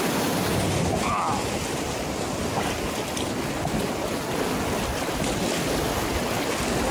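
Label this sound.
river rapids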